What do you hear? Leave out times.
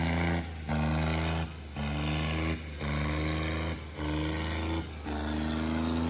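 John Deere tractor diesel engine at high revs under heavy pulling load.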